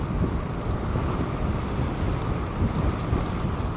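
Steady rumbling ride noise from an e-bike moving along a dirt path: wind buffeting the camera microphone and tyres rolling over the packed gravel surface.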